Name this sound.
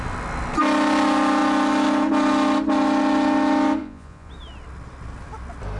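train horn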